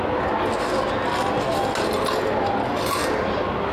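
A few light clicks and taps from small kitchen items being handled, three sharp ones in the second half, over a steady background hiss with faint voices.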